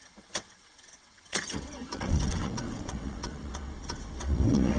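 A truck's engine being started, heard from inside the cab: a click of the key, then the engine catches about one and a half seconds in and settles into a steady run, swelling briefly near the end. The truck has been losing power and cutting out, a fault the owner cannot pin down.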